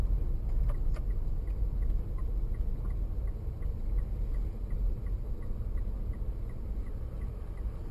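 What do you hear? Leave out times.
Car cabin noise picked up by a dash camera: low engine and road rumble as the car slows to a stop, fading to a quieter idle.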